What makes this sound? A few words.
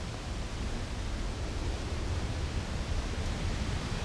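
waterfall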